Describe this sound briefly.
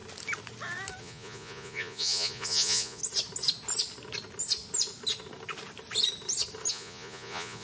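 Macaques shuffling and scratching in dry leaf litter: quick irregular rustles and crackles.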